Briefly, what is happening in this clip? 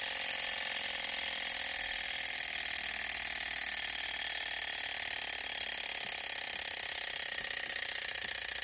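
Small model hot air engine running steadily, its flywheel, piston and linkage giving an even mechanical whir.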